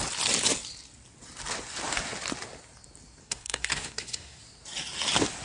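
Dry leaf litter rustling and crackling as a hand brushes dead leaves aside, in a few short bursts with small clicks between them.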